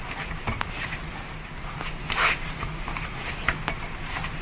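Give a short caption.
Hand kneading a sticky jackfruit, jaggery and rice-flour dough in a stainless steel bowl: faint rubbing, squishing and scraping of fingers against the dough and the bowl.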